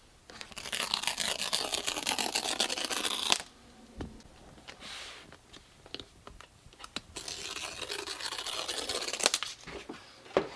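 Paper pull-tab seal strips being torn off a cardboard Apple MacBook Pro box: two long tearing rips, the first stopping sharply, with light handling knocks and rustles between them.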